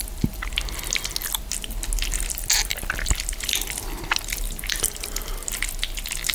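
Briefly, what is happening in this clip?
Close-miked wet chewing of cheesy spaghetti bolognese, a steady run of sticky mouth clicks and pops, with a metal fork working through the pasta on the plate.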